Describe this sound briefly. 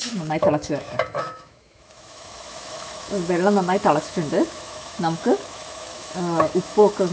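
A wooden spatula knocks and scrapes in a stainless steel pot of water with salt and a little oil.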